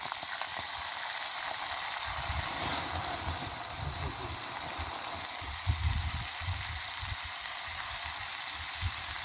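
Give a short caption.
Bamboo worms sizzling in hot oil in a small pan over a wood fire. The sizzle starts suddenly as they go into the oil and eases off slowly, with a few low bumps from handling.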